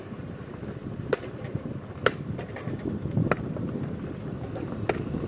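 Motor scooter riding along a rough lane, its engine and wind on the microphone making a steady rumble, with a few sharp knocks spread through it.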